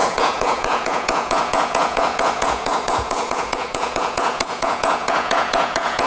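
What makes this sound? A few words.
hammer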